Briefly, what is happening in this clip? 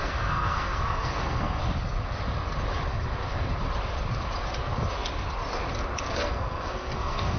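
Wind rushing over the microphone of a road cyclist riding at speed, a steady low rumble of wind and road noise.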